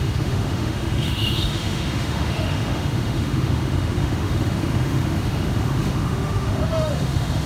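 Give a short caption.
Steady low rumble of street traffic, with faint distant voices now and then.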